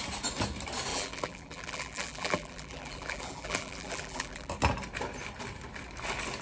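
Plastic wrapper of an instant-noodle multipack crinkling and rustling as it is handled, cut with scissors and torn open. There are irregular clicks throughout and one sharp, loud snap nearly five seconds in.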